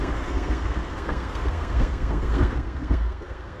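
Mountain bike rolling down a dirt trail: steady wind rumble on the camera microphone over tyre noise on the dirt, with rattling and clicks from the bike over roots and bumps.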